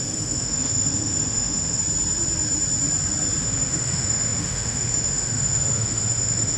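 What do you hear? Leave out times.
Steady high-pitched drone of forest insects.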